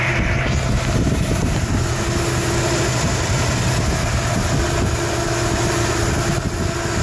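Chevrolet S-10 pickup engine idling steadily with a whistle that comes and goes, which the owner takes for a vacuum leak.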